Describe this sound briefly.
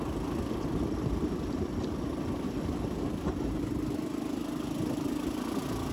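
An engine running at a steady, even pitch.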